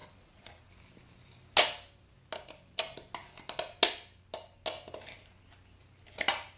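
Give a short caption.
Irregular sharp clicks and knocks of plastic and metal parts of an electric hot water pot being handled and worked at by hand.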